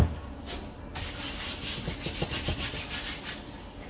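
A palette knife scraping oil paint in quick repeated strokes for about two and a half seconds, after a single thump right at the start.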